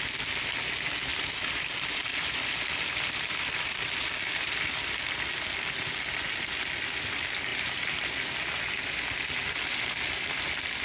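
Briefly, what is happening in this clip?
Chicken drumsticks in a spiced, oily sauce sizzling steadily in an electric skillet, with a fine crackle of spitting fat.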